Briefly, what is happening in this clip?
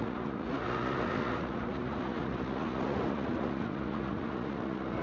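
Yamaha RD 350's two-stroke parallel-twin engine, freshly rebuilt, running under way.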